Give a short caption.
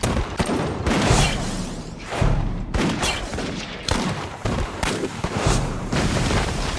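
Battle gunfire.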